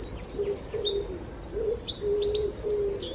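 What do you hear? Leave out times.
Several garden birds singing, with repeated high, fast trilling phrases and chirps.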